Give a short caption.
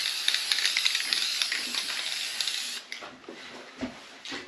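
Aerosol spray can hissing as it sprays a coating onto a boat windshield, first in a softer stretch.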